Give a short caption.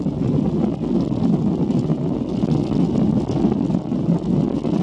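Jet airliner heard from inside the cabin as it rolls along the runway for takeoff: a loud, steady, deep rumble of engines and wheels that keeps the same pitch throughout.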